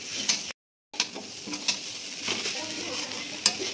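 A spatula stirring and scraping a dry, crumbly pithe filling in a metal pan, with a light sizzle and repeated scrapes against the pan. The sound cuts out completely for a moment a little under a second in, then resumes.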